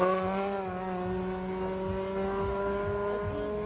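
Race car's engine passing close by under steady high revs. Its note drops as it goes past just at the start, then holds steady, easing slightly lower as the car pulls away down the track.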